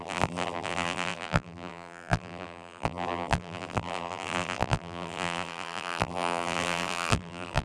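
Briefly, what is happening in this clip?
A small 16-shot, half-inch-bore firework cake.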